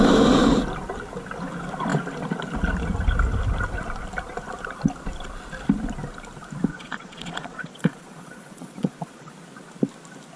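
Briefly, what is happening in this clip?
Underwater recording of a scuba diver breathing through a regulator.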